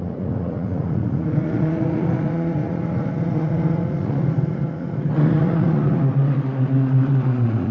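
Engine of a pre-war Mercedes-Benz Grand Prix racing car running hard on the track, its pitch climbing slowly as it gathers speed. A little past halfway the sound changes abruptly to a steady, slightly louder engine note.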